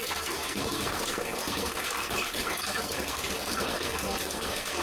Sound effects > Objects / House appliances
Bath tap running Loop
Bath running in a tiled bathroom.
Running, Bathroom, Bath, Water, Tub, Tiles, Tap